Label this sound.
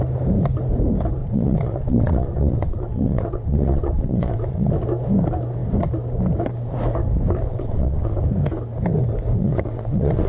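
footsteps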